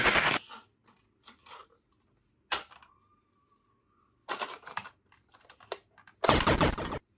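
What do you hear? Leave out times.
Plastic clicks and clatter from a toy Mack car-hauler truck being handled, tilted and opened, with several loud bursts of rapid rattling.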